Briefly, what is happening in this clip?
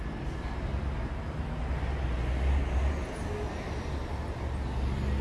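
Street traffic noise.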